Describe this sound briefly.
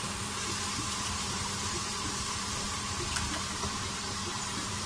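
Spiced onion masala frying and sizzling in hot oil in a pressure cooker while yogurt is poured in, a steady hiss over a low hum, with a few light clicks.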